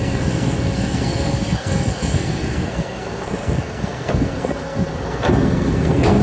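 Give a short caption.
Steady low engine hum, with a few brief knocks.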